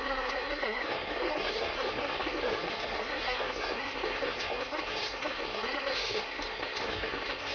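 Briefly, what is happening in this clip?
Diesel train of KiHa 58 and KiHa 65 railcars hauling open wagons running along the line, the rumble and wheel clicks growing steadily louder as it approaches.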